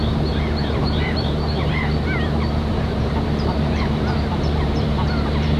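A flock of waterfowl calling: many short whistled calls, each rising and falling, come several times a second over a steady low rumble.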